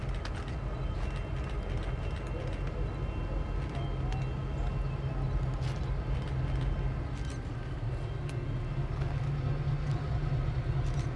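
Diesel cab-unit locomotive running as it approaches, pulling passenger cars: a steady low engine rumble that grows louder in the second half, with scattered sharp clicks.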